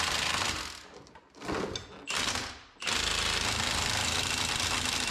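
Milwaukee M18 FUEL cordless impact wrench hammering bolts home on a lift bracket on the truck's frame. A burst of about a second, two short bursts, then a long steady run of hammering that stops near the end.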